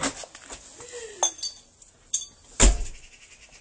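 Several short, sharp clinks and knocks of hard objects, spaced about a second apart; the loudest, near three seconds in, has a low thump under it.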